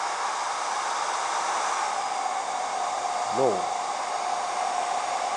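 ReFa Beautech hair dryer blowing with a steady rush of air on its high setting. About halfway through it is switched to low, and a steady tone comes in over the airflow.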